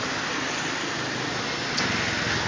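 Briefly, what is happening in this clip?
Steady street traffic noise, with a few sharp clinks of a ladle against the pot and bowls.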